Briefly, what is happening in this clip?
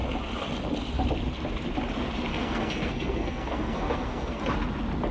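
Ford F-250's 6.7-litre Power Stroke V8 diesel running at low speed as the truck crawls through mud.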